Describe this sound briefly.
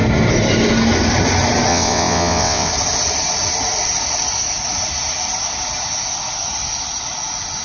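Light-rail tram pulling out of a platform and moving away, its rolling rumble slowly fading.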